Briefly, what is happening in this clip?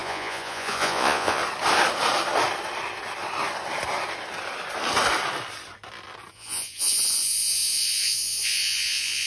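Slime being squished and worked by hand, giving dense crackling and popping clicks.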